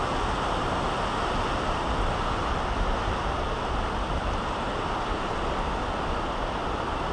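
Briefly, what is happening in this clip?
Steady wind rumbling on the microphone over surf washing up on the beach, a constant rushing noise with no speech.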